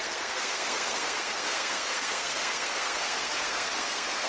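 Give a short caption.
Mountain river water rushing over rocks and boulders in a gorge, a steady noise.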